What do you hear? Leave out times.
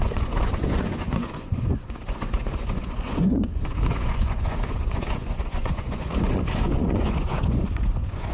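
Mountain bike descending a downhill trail.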